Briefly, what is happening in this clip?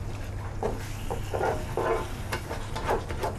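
Pork frying in curry paste in a hot pan, sizzling steadily, just seasoned with fish sauce.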